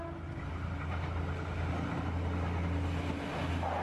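Passenger train running past at a level crossing: a loud, steady low rumble of the train and its wheels on the rails, with a brief pitched tone right at the start.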